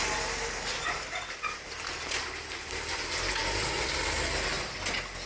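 Low rumble of a vehicle engine running at low revs while reversing, swelling briefly about four seconds in, with a few faint clicks.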